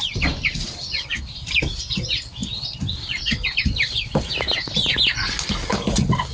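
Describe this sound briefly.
Young white broiler chickens peeping repeatedly with high, short chirps.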